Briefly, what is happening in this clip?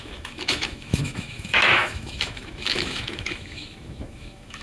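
Handling noise from the phone camera and its mount: scattered light clicks, knocks and rustles.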